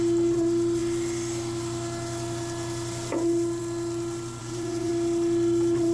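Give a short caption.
Okamoto wet surface grinder running with coolant on, its wheel grinding a hollow prism straightedge on a cleanup pass, now cutting at both ends. The grinding rises and falls as the table carries the work back and forth under the wheel, over a steady hum from the spindle.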